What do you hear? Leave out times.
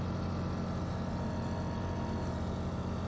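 Rotax 912 four-cylinder boxer engine and constant-speed MT propeller of a Grob G109B motor glider droning steadily in flight, heard from inside the cockpit.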